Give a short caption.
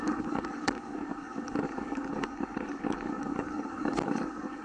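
Mountain bike coasting downhill, heard from a camera on the bike: a steady hum with scattered rattles and knocks over the bumps of a leaf-covered dirt trail.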